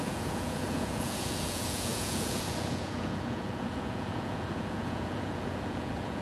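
Diesel train locomotive running with a steady low engine rumble. About a second in, a burst of hissing air lasts about a second and a half, then fades.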